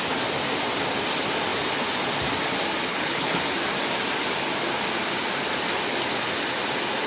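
Heavy rain falling, an even, steady hiss with no change in level.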